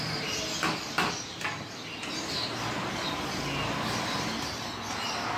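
A steel ladle clinking three times against a steel serving platter and bowls, quick sharp knocks about a second in, over steady street-stall bustle.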